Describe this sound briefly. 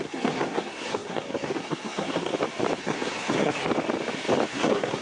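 DB Regio regional train slowing into a station, heard from inside the carriage.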